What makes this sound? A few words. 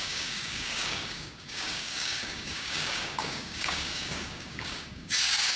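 sound installation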